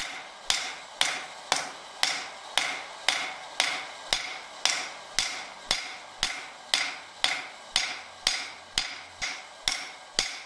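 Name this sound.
hammer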